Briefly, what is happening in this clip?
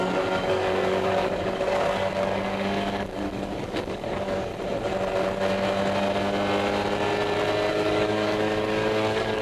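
Spec Miata's four-cylinder engine heard from inside the cabin while racing, under hard throttle.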